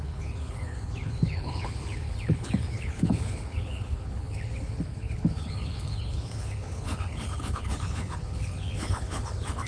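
Empty wooden hive body knocking dully a few times as it is lowered and settled onto the beehive over a jar feeder, mostly in the first half, the loudest about three seconds in. Birds chirp in short falling calls over a steady low hum.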